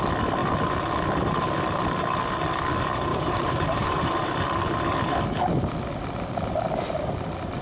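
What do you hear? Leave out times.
Recumbent bicycle riding on asphalt.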